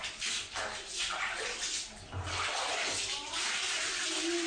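Water splashing and sloshing in a plastic basin as hands wash something in it, in a run of irregular splashes.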